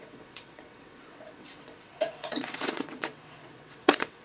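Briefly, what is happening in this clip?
Steel eye hook being screwed by hand into a pre-drilled wooden ceiling joist.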